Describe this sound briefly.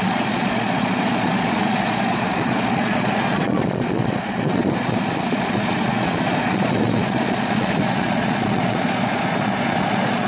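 Deutz-Fahr 6095 HTS combine harvester running steadily under load, harvesting corn while unloading grain through its auger. The machine noise is loud and even.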